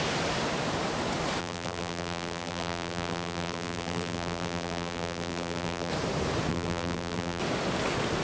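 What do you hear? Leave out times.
Small waves washing in over sand and around granite boulders in shallow water.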